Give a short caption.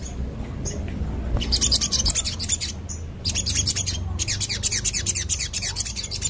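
Sogon (sogok ontong, little spiderhunter) bird singing in long bursts of rapid, high-pitched chattering trills, broken by short pauses.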